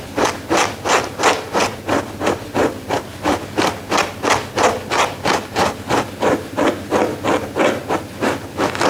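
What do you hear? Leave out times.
Dog grooming brush stroked quickly and steadily over a thick faux-fur pad.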